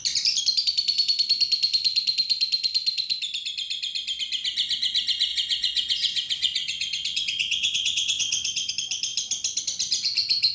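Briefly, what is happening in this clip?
Lovebird ngekek: a few short chirps.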